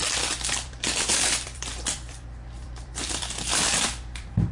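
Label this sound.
foil wrapper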